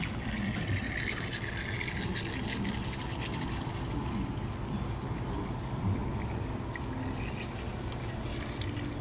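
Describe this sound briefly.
Engine oil pouring in a steady stream from the Cummins diesel's oil pan drain hole into a drain pan.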